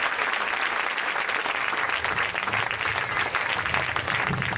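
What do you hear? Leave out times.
Crowd applauding steadily: many hands clapping at once.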